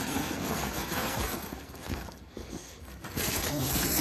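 Plastic wrapping rustling and crinkling as it is handled, in two spells with a quieter gap in the middle.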